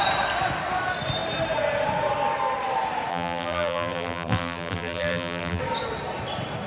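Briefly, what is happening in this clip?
Volleyball game in a gym: players' voices and calls between points, with a ball bouncing and a couple of short high squeaks.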